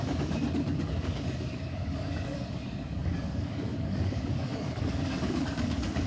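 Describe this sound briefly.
A double-stack intermodal container freight train rolls past with a loud rumble and clatter of wheels and cars.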